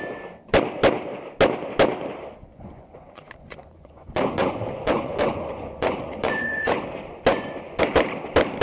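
Handgun fired in rapid strings from the shooter's own position: about seven quick shots, a lull of about two seconds, then about fourteen more. A few shots are followed by a short metallic ring from a hit steel target.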